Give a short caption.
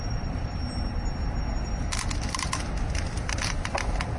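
Mooring ropes creaking under strain, over a steady low rumble.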